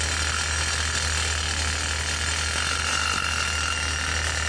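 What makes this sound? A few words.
hydraulic drill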